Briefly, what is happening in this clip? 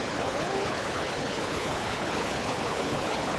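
Steady rushing ambience of a large indoor water park: artificial waterfalls pouring into the pool, blended with a faint, distant hubbub of swimmers' voices.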